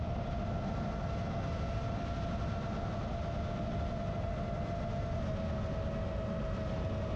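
Brushless motors and propellers of an FPV quadcopter whining steadily at cruising throttle, with wind rushing over the onboard camera's microphone. The pitch dips slightly about five and a half seconds in.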